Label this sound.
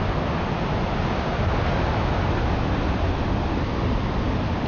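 water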